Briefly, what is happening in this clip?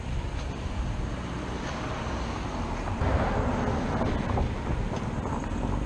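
Street traffic: a motor vehicle's engine running steadily nearby.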